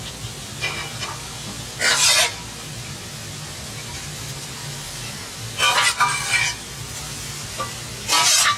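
A metal spoon scraping and clinking against a metal pot and bowl as shredded cabbage and carrots are tipped in and stirred, in short bursts every few seconds, over a faint steady sizzle of the vegetables frying.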